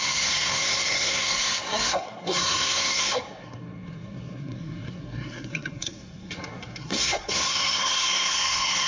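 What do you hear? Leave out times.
Scattered clicks and clinks of tools on the engine.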